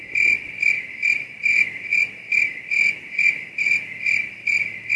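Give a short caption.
Cricket chirping.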